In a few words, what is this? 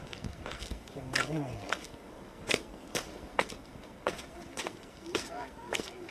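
footsteps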